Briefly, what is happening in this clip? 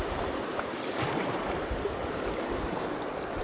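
River water rushing and splashing around a kayak running a small rapid, with the paddle working the water and wind buffeting the microphone.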